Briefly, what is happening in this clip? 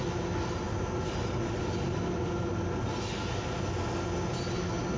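Dog-treat extrusion line running: a loud, steady mechanical din with a constant hum.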